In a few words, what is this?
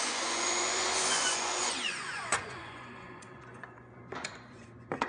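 miter saw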